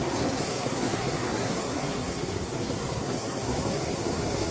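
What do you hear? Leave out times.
Ocean surf breaking over a rocky shore: a continuous rush of crashing and foaming water.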